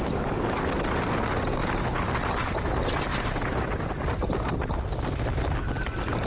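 Loud rushing wind buffeting the microphone of a rider on the Booster Bike motorbike roller coaster as the train runs at speed through its turns, with a low rumble underneath.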